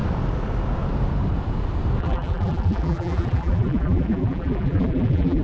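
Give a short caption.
Steady road and wind noise from a car driving, with wind buffeting the microphone. A few brief rushing swells rise and fall over it.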